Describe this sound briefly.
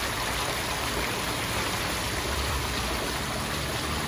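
Steady rush and splash of water pouring from a wall-mounted sheer waterfall spout into a swimming pool, with water spilling over the pool's overflow edge.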